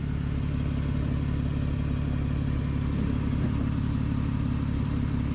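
2012 Dodge Caravan's 3.6-litre V6 idling steadily. It cuts off abruptly near the end.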